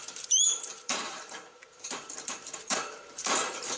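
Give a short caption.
Green-cheeked conure biting and wrestling a pinecone on its cage's wire floor grate: repeated crunching, clicks and rattling knocks of the cone and beak against the metal grate, with about six short, squeaky chirps from the bird scattered through.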